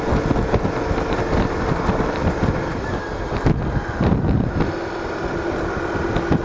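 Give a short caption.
Cruiser motorcycle under way: wind buffeting the microphone over a steady engine drone.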